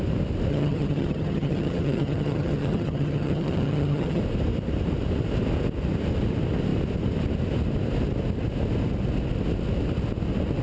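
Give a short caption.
Dirt bike's engine running at a steady cruise, mixed with wind rushing over the camera's microphone, a steady low drone with no gear changes or rev changes.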